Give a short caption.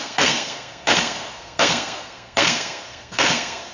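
Handgun shots fired in quick succession during a practical shooting course of fire, each with a short ringing echo. About a dozen shots come in fast pairs and singles.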